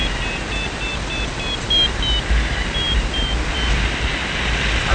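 Paragliding variometer beeping: a quick run of short, high beeps, climbing a little in pitch about two seconds in and then falling off and stopping about four seconds in, signalling a brief puff of rising air lifting the glider. Low wind rumble on the microphone underneath.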